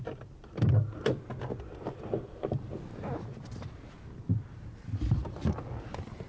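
Knocks and rustling from moving around in a car's back seat and rear door opening: two sharp knocks about a second in, then scattered softer knocks and another thump around five seconds in.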